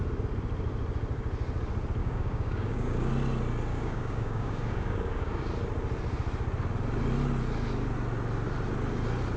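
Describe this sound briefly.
Bajaj Dominar 400's single-cylinder engine running as the motorcycle rides through a river crossing, the revs rising and falling a few times.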